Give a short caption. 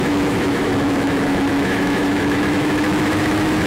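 Snowmobile engine running steadily at speed, its pitch rising and falling as the throttle is eased and opened, loud throughout.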